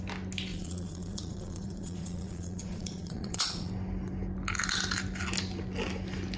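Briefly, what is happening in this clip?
Popping candy crackling in a mouth while a chocolate-coated cookie stick is chewed.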